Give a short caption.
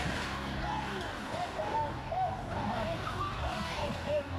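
Portable fire pump engine running steadily.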